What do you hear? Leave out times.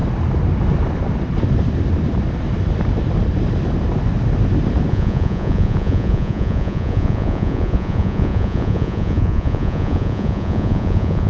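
Steady wind noise on a GoPro's microphone as it rides on a moving car, a constant low rumble mixed with road noise, with no breaks or changes.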